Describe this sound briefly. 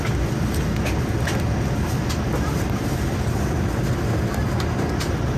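Steady interior noise of a Boeing 787-9 airliner, a dense low rush of airflow and engine sound with a few faint clicks.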